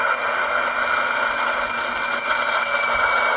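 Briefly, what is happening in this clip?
Boeing 747 freighter's four jet engines at takeoff thrust: a steady roar with a high whine that climbs slowly in pitch.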